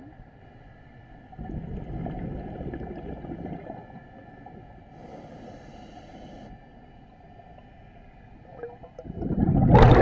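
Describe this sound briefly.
Scuba diver breathing through a regulator underwater.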